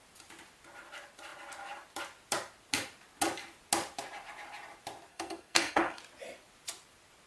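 Short, sharp panting breaths and grunts from two men, about a dozen in a few seconds, with hands scuffling on a wooden table.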